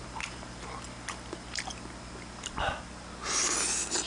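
A person eating noodles: a few sharp, wet chewing smacks, then from about three and a half seconds in a long, louder slurp as udon noodles are sucked in from the chopsticks.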